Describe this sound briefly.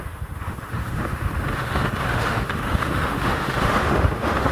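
Motorbike running along a dirt road, with wind buffeting the microphone in a steady, fluttering rumble.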